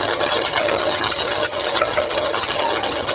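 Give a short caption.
Workshop machinery running with rapid, irregular mechanical clattering over a steady low hum.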